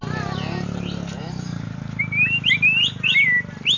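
Asian pied starling (jalak suren) whistling a short run of about five clear, upslurred and downslurred notes in the second half, over a steady low hum.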